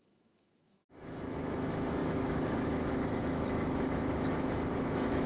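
Motorboat under way, heard from inside its wheelhouse: the engine runs steadily with a droning hum over the rush of the hull through the water. It fades in quickly about half a second in, after a moment of near silence.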